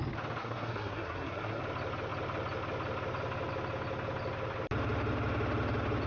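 New Holland tractor's diesel engine idling steadily. About five seconds in it breaks off for an instant and comes back louder.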